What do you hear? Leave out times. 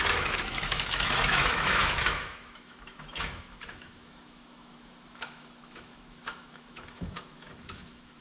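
A floor jack being rolled along the shop floor under the truck door.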